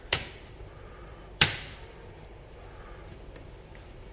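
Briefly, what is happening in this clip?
Plastic casing of an HP G6 laptop knocking and clicking as it is handled and tipped onto its side: five sharp knocks.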